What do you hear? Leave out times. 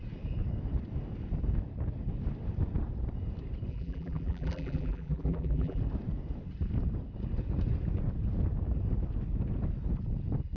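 Wind buffeting the microphone of a camera on a downhill mountain bike at speed, over a steady rumble of knobby tyres on a dirt trail. The bike rattles and knocks over bumps all through.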